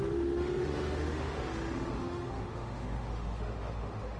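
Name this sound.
vehicle engine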